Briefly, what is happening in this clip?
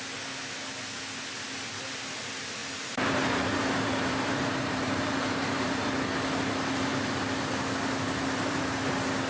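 Heller four-roll CNC plate rolling machine running while it rolls a steel plate: a steady mechanical hum with one constant low tone.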